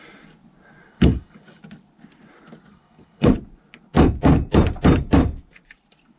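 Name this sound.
seal driver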